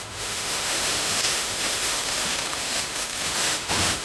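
Fabric rustling as clothes are handled close to the microphone, with a light click about one and a half seconds in and another near the end.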